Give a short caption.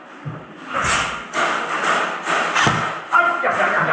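Airsoft guns firing and BBs hitting walls and cover: irregular sharp thuds and snaps.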